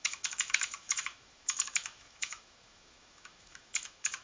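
Computer keyboard typing: quick runs of key clicks, a pause of about a second and a half, then a few more keystrokes near the end.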